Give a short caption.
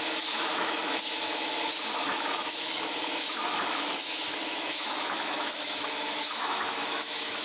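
DXD 80K automatic granule packing machine running its packing cycle.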